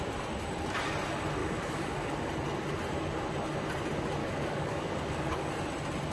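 Powered roller conveyor running under a loaded pallet of cartons: a steady mechanical rumble with a low hum, and a single click about a second in.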